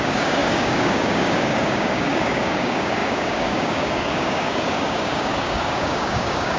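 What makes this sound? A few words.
surf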